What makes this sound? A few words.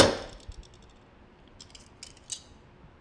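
hammer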